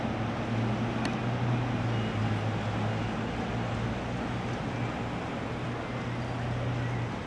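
Steady outdoor noise with a low, even hum, like an idling engine or generator, which stops shortly before the end. A single sharp click comes about half a second in.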